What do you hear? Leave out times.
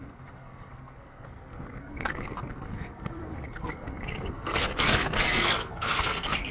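Wind buffeting a handheld camera's microphone on a moving bike.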